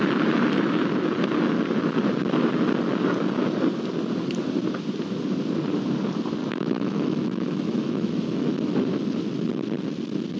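Thunder rumbling long and deep right after a close strike, loud at first and slowly easing off.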